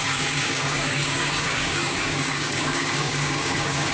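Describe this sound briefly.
A stream of water pouring into a nearly empty stainless steel tank, splashing steadily into the shallow water at the bottom, with a steady low hum underneath.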